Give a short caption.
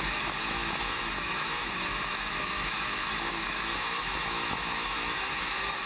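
Dirt late model race car's V8 engine running hard at racing speed, heard from inside the cockpit. Its pitch rises and falls again and again around the laps, over a steady hiss.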